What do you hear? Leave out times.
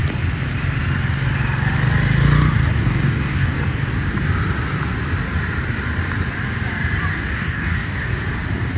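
Street traffic noise on a busy city road: a steady rumble of engines and tyres.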